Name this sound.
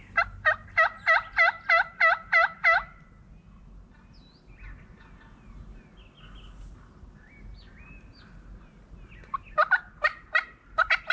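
wild turkey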